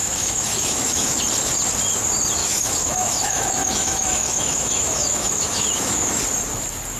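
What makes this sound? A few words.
rooster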